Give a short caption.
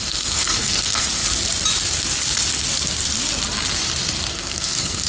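Food frying in a hot pan.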